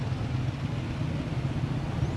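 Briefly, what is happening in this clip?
Street traffic of motorized tricycles and motorcycles passing close by, their small engines making a steady, loud drone.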